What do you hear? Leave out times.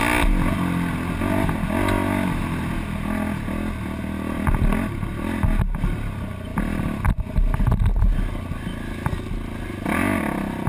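Off-road dirt bike engine revving up and down as it is ridden along a bumpy trail, heard from the rider's helmet camera.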